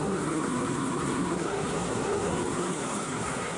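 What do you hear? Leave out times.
Heavily loaded diesel lorries driving up the highway and passing close by, their engines running steadily.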